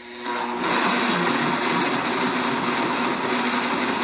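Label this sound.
blender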